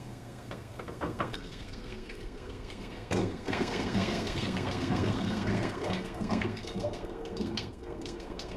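A sharp knock about two and a half seconds in, then water running from a bathtub tap, turned on at the tub's single-handle chrome valve, with small splashes and drips throughout.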